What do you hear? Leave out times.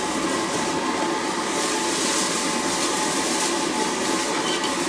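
Kitchen noise.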